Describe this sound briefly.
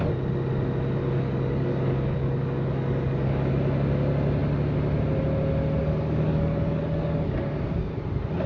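Honda Gold Wing's flat-six engine running steadily at a moderate cruise, heard from the rider's seat as a constant drone mixed with wind and tyre noise. There are a few brief swells of noise, and the engine pitch shifts slightly now and then.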